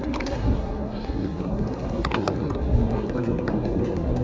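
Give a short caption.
Steady wind rumble on the microphone over lapping sea water, with a few light clicks.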